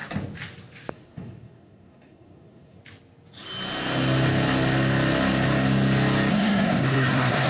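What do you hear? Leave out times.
DeWalt XR cordless drill boring pilot holes through a lock-prep template into an aluminum door stile, recessing each hole so the router will not jump later. It runs in several steady bursts.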